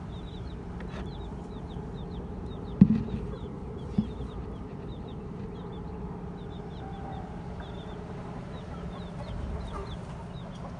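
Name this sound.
rooster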